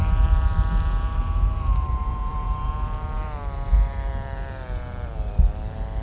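Hacker A20-50S brushless motor spinning an APC 7x6 slow-flyer prop on an RC flying wing in flight: a steady buzzing whine that steps down in pitch a little past halfway and again about five seconds in. A low rumble of wind on the microphone runs underneath.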